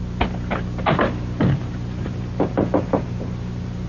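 Knocking on a door: several raps, a short pause, then a quick run of four raps.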